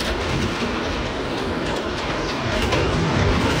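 Steady rain, an even hiss with a low rumble beneath it and no distinct events.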